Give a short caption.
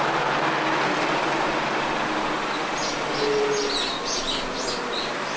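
A motor vehicle passes.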